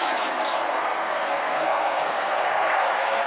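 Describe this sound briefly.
Steady outdoor background noise with a few faint, short bird chirps over it.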